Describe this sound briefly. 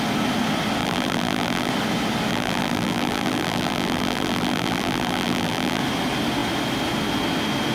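Steady machine noise of a Kest ENG LPRO-B412-6000 reverse osmosis water unit running: its vertical multistage high-pressure pump and motor give an even hum with a thin, steady high whine above it.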